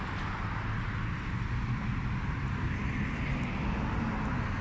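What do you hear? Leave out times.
Road traffic: a steady rush of passing cars over a low rumble.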